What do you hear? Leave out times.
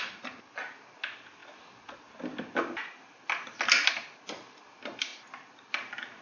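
Large plastic toy building blocks clicking and clattering as they are handled and pressed together, in irregular sharp clicks and short bursts.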